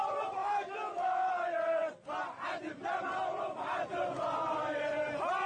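A large crowd chanting slogans in unison, each line held long, with short breaks about one and a half seconds in and again near the end.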